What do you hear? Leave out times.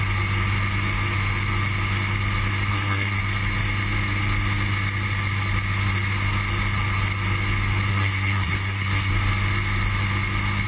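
Engine and propeller of a weight-shift microlight trike in cruise flight, a loud steady drone that holds the same pitch throughout.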